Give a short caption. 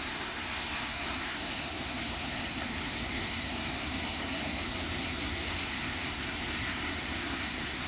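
Vertical band sawmill running steadily, its blade and drive making a continuous, even machine noise while a teak log is worked at the blade.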